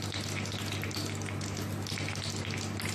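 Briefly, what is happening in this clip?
Mustard seeds frying in hot coconut oil in a clay pot: a sizzle with many short, sharp crackles and pops as the seeds begin to burst, the sign the oil is hot enough for tempering. A steady low hum runs underneath.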